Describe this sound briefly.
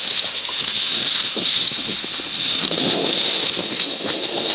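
Steady rushing noise of wind and moving water from a small boat under way on open water, growing more uneven.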